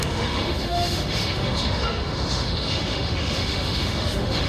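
Small birds chirping over a steady low city hum.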